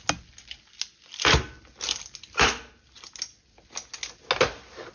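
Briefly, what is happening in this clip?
A baked cheesecake in a parchment-lined metal pan handled with silicone oven mitts and set down on a glass cooktop: a series of sharp knocks with parchment paper crinkling.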